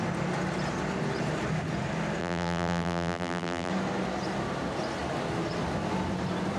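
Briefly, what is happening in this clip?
A line of Trabants driving past one after another, their two-cylinder two-stroke engines running. Car horns toot several times.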